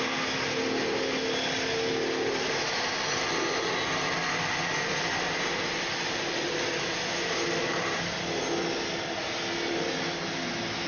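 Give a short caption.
Automatic bobbin winding machine running with a steady mechanical hum and whirr.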